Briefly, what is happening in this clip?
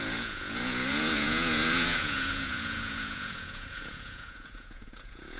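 A 250 cc KTM enduro motorcycle's engine, heard from the rider's seat, revving up and dropping back again and again as it accelerates through the gears.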